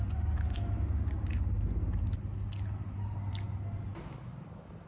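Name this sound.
spoon and bread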